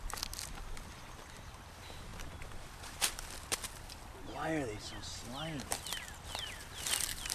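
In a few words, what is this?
bird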